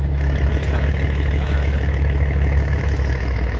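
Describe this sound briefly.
An engine idling with a steady low drone over a steady hiss.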